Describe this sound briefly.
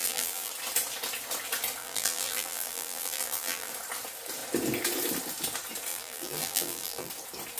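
Eggs frying in hot oil in a wok, a steady sizzle, with a metal spatula scraping and tapping against the wok many times.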